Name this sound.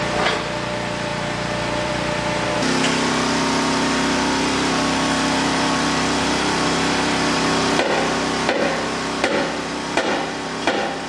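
hand tools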